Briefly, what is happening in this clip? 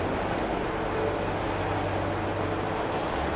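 Motorcycle riding along at road speed, heard from an onboard camera: a steady rush of wind over the microphone, with the engine note underneath.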